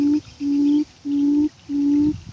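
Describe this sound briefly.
Buttonquail lure call played back on a loop.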